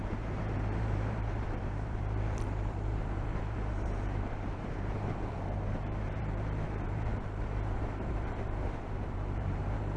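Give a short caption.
BMW R1250R's 1254 cc boxer twin running steadily at cruising revs, heard from inside the rider's helmet with wind and road noise.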